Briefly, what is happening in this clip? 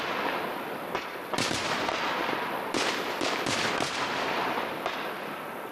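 Aerial firework shells bursting in quick succession: sharp bangs over a continuous crackle.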